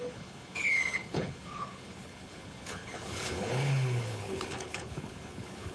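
Small handling noises in a car: a sharp squeak falling in pitch about half a second in, then a brief low hum near the middle and a few light clicks near the end.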